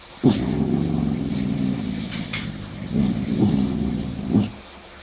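A beagle making two long, low grumbling vocalizations, the first starting abruptly about half a second in and the second following after a short pause.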